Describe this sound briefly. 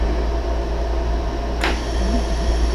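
Steady machine hum of a 100-joule LaserStar iWeld jewelry laser welder.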